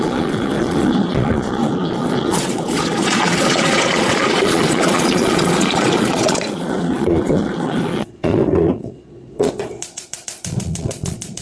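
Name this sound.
water, gas stove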